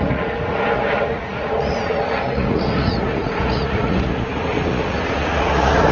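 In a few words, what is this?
aircraft engine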